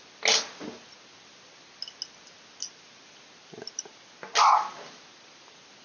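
Small steel hex keys and an aluminium camera L-bracket handled on a wooden table: a few light metallic clinks, with a louder handling noise about half a second in and the loudest one a little after four seconds.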